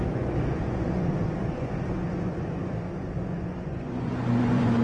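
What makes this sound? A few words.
laundry machine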